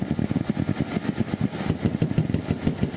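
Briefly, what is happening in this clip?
Automatic weapons fire, rapid and almost continuous.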